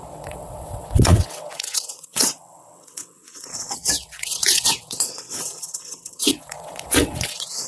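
Hands squishing and folding glossy slime, making a run of small sticky clicks and pops. A slab of it is slapped down with a loud thud about a second in, and there is a second thud near the end.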